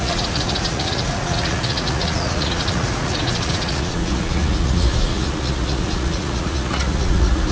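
Outdoor ambience: short runs of rapid high-pitched chirping over a steady low rumble, with one sharp click near the end.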